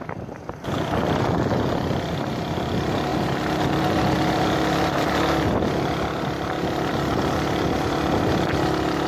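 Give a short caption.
Motor vehicle engine running steadily as it travels a rough gravel road.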